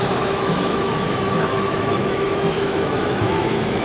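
Steady background din of a busy exhibition hall, with a constant humming tone throughout.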